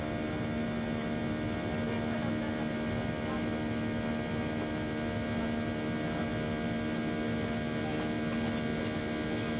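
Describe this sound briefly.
Cabin noise of a Boeing 737-800 climbing after takeoff: its CFM56-7B turbofan engines make a steady drone with several held tones over a broad rush of air, heard from inside the cabin.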